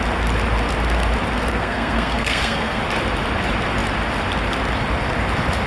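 A kyudo shot from a Japanese longbow (yumi): the release at full draw gives a brief burst of high hiss about two and a half seconds in, over a steady rain-like hiss.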